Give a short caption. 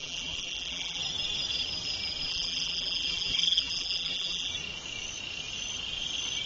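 Night-time outdoor ambience.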